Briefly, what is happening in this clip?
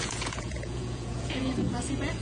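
Checkout barcode scanner giving one short high beep.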